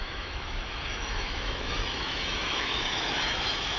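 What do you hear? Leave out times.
Boeing KC-135 Stratotanker's four turbofan engines on approach with gear down, getting steadily louder as it comes closer.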